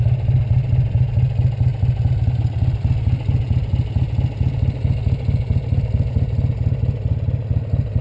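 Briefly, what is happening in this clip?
1968 Triumph Bonneville's 650 cc parallel-twin engine idling steadily at the kerb, with an even firing beat.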